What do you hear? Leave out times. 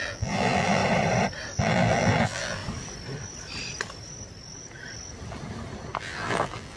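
A person blowing hard into a smouldering tinder bundle to bring the ember to flame: five long puffs of breath, one after another. After the puffs it goes quieter, with a few light ticks as the bundle is worked in among the sticks.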